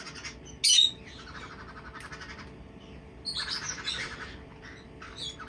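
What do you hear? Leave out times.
Pet parrots, a lovebird and green-cheeked conures, chattering and chirping in short runs of calls.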